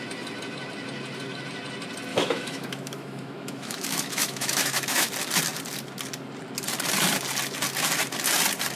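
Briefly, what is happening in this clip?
Clicking, crinkling and clattering of a plastic snack packet and nacho tray being handled at a nacho cheese dispenser, over a steady electrical hum.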